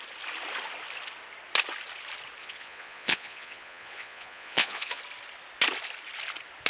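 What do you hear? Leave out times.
An axe chopping lake ice.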